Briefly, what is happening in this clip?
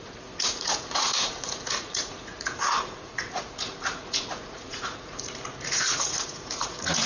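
Biting into and chewing crunchy fried chicken: irregular crisp crunches and crackles of the breaded skin, with wet chewing and mouth sounds in between.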